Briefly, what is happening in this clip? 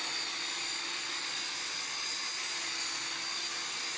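Corded electric sheep-shearing clippers running continuously while shearing a sheep's fleece: a steady motor whine that dips slightly in pitch a couple of times.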